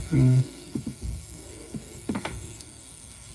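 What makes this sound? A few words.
NFC reader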